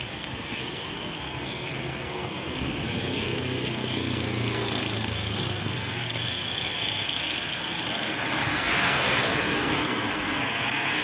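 Wind rushing on the microphone of a handlebar-mounted camera while a bicycle rolls along a paved street. A passing car's engine drones low for a few seconds, and a louder rush of its tyres swells about nine seconds in as it goes by.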